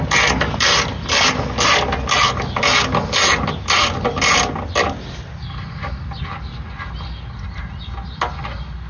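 Hand socket ratchet clicking in quick, regular strokes while backing off a fastener on a motorcycle's rear fender. The clicking stops about five seconds in, leaving only a couple of faint single clicks.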